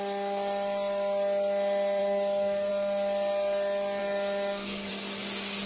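A CNC aluminium profile machining center's spindle is milling an aluminium profile with an end mill, giving a steady pitched whine. About four and a half seconds in, a hiss joins as the spindle lifts clear of the part.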